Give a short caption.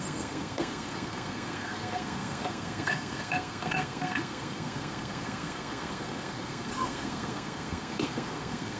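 Sharp clicks and knocks of metal camping gear being handled and set down on an aluminium folding table: a gas canister with its camp stove and a steel thermos.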